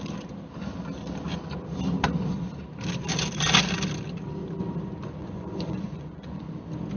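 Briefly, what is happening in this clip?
A person chewing a mouthful of burger close to the microphone.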